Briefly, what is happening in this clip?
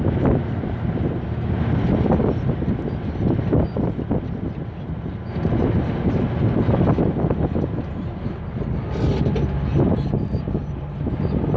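Komatsu D155A crawler bulldozer running under load as it pushes a blade full of sand: a loud, continuous diesel rumble that rises and falls unevenly.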